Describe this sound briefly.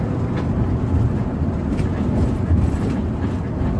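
Moving Hino RK8 coach bus: steady low rumble of the engine and road, with frequent small knocks and rattles.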